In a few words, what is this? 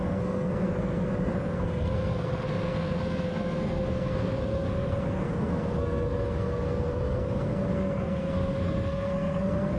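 drone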